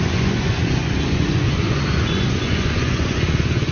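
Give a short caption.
Dense traffic of motorbikes and cars passing close by on a rain-wet street: a steady wash of small engines and tyre hiss on wet asphalt.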